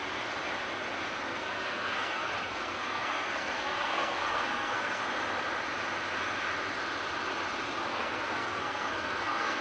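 BAE Hawk T1 jets of the Red Arrows taxiing, their Rolls-Royce Turbomeca Adour turbofans running at taxi power: a steady loud jet rush with a thin high whine over it, swelling slightly about three and a half seconds in as the jets pass.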